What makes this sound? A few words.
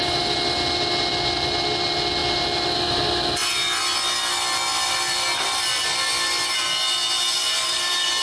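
table saw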